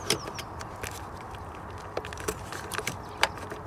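A hand handling the plastic ABS test connector and its corrugated wiring loom: a few separate faint clicks and rustles over a low steady background.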